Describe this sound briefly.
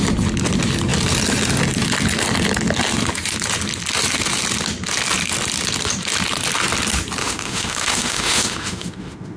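Plastic packaging bag crinkling and rustling in bursts as it is handled, with a few sharp clicks and knocks.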